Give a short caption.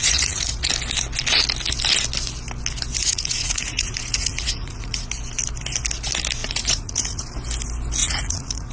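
Baseball card pack wrappers crinkling and tearing as 2022 Diamond Kings packs are opened by hand, with cards being handled and shuffled.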